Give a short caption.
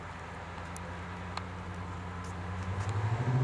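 Class 55 Deltic diesel locomotive 55002's Napier Deltic two-stroke engines running.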